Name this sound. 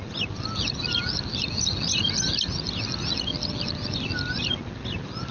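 bird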